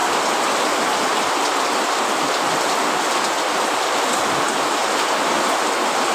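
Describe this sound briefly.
Steady rain falling on a hard surface: an even, unbroken hiss of many drops that holds at the same loudness throughout.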